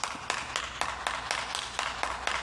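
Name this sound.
hand clapping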